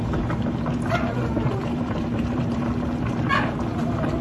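A stainless steel pot of sinigang broth simmering on the stove: a steady low bubbling rumble under a constant hum, with two short clinks of a metal ladle against the pot, about a second in and again past three seconds.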